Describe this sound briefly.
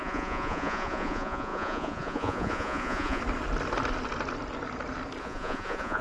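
Mountain bike riding downhill: wind rushing over a handlebar-mounted action camera's microphone, with tyre noise and knocks and rattles from bumps.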